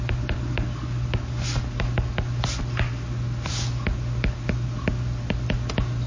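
Stylus tapping and scratching on a tablet's glass screen while handwriting: a string of short, sharp clicks at irregular spacing, a few with a brief hissy stroke, over a steady low hum.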